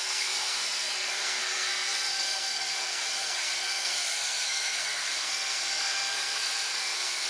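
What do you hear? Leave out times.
Portable table saw running and ripping laminate flooring planks lengthwise into narrow strips.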